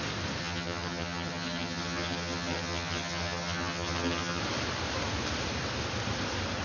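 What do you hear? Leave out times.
Heavy rain pouring onto a wet paved sidewalk and street, a steady hiss of rainfall and splashing.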